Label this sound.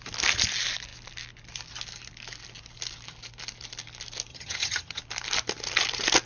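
card pack wrapper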